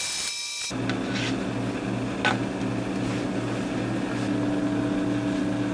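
Steady low hum with a faint regular pulse and a few steady overtones, with a single light click about two and a half seconds in. A short burst of hiss fills the first second.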